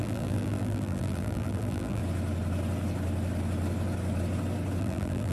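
Supercharged engine of a 1941 Willys pro street coupe idling steadily with an even, low rumble.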